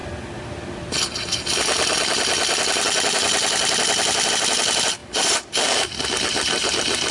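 Power ratchet running in rapid bursts, spinning out the engine block's coolant drain plug. It starts about one and a half seconds in and pauses twice briefly near the middle.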